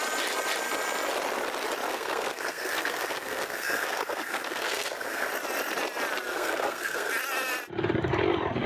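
A motor vehicle riding along a paved road: steady engine and road noise with a faint whine that wavers slightly in pitch. About seven and a half seconds in, an abrupt cut brings in a different, lower sound.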